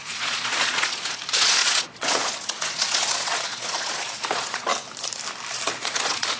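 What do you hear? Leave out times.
Baking paper crinkling and rustling as it is folded around bagels, with light plastic clicks and taps as the wrapped bagels go into plastic food containers.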